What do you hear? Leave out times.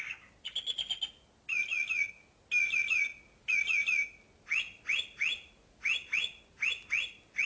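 Bird calls.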